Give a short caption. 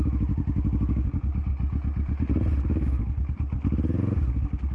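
Sport quad (ATV) engine run hard on sand, its pitch rising and falling with the throttle.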